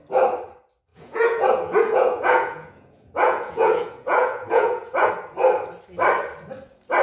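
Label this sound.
dog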